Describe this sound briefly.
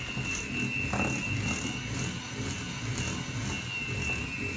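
Electric hand mixer running, its beaters churning flour into a butter, sugar and egg dough: a steady high motor whine with faint regular ticks.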